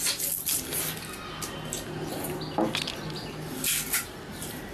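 Sugar cane being bitten and chewed: the rind is torn off with the teeth and the fibrous stalk crunches and crackles in irregular bursts. A short pitched squeak comes about three seconds in.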